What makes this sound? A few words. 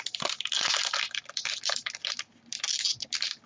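card pack wrapper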